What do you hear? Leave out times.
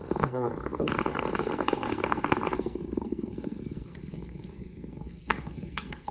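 HEXBUG Nano vibrating bug toy buzzing and rattling on a hard floor, its vibration motor driving its rubber legs in a fast, dense chatter.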